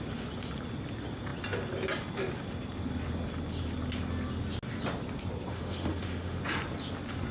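A pot of soup simmering, with scattered light clicks and pops. About four and a half seconds in, a metal ladle clinks and scrapes in a plastic basket of fresh leaves.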